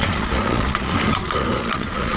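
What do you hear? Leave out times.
Mountain bike ridden over a rough trail: wind rumbling on the microphone, the bike rattling and clicking over bumps, and a whirring that comes and goes.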